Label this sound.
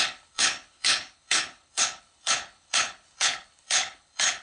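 hammer on anvil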